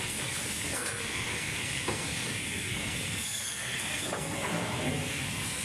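Automatic lumber stacking machine running: a steady mechanical rumble and hiss with scattered clattering knocks and a few brief high squeals.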